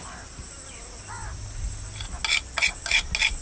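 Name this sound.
spoon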